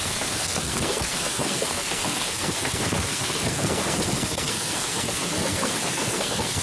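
Hail pelting a car's body and windshield: a loud, unbroken clatter of rapid hailstone impacts over a rush of heavy rain.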